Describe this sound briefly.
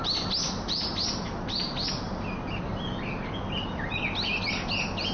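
Small birds chirping and twittering in a busy, overlapping chorus.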